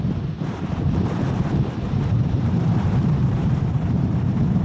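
Strong wind buffeting the microphone: a loud, low, noisy rush that wavers slightly in strength.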